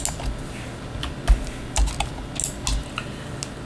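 Computer keyboard keys clicking as someone types, irregular keystrokes a few a second with short pauses between them.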